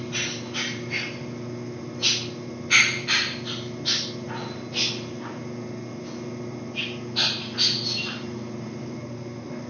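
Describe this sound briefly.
Electric pottery wheel motor humming steadily.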